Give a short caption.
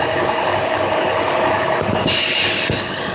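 IC CE school bus diesel engine running steadily at high idle.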